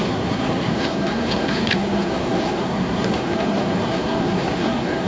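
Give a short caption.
A steady low electrical hum with a few light clicks and ticks scattered through it.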